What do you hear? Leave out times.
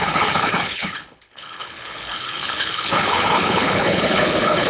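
A cheap Chinese 66cc two-stroke motorized-bicycle kit engine, on its first start after assembly, pedal-started and running.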